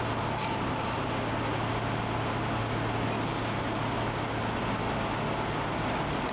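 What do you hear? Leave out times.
Irregular metal knocks and clanks as the Incra fence rails are shifted and adjusted on the table saw.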